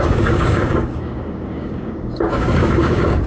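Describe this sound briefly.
A large metal coin scratching the coating off a lottery scratch-off ticket: faint rasping strokes, broken by a few sharp clicks.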